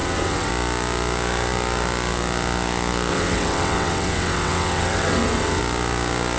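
Steady electrical hum and hiss with many humming overtones and a thin high whine, with faint voices in the background about half a second in and again around five seconds.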